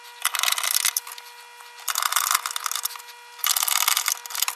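Phillips screwdriver driving screws into a projector's plastic base: short bouts of light clicking and scraping as each screw turns, with brief pauses between them.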